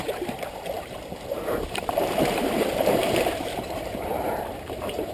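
River water sloshing and gurgling as a drowned dirt bike is dragged through the shallows, with a sharp knock about two seconds in and another near the end.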